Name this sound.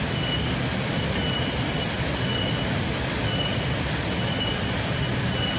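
insects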